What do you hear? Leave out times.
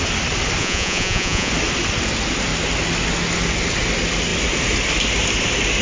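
Steady rush of running, splashing water at a pond.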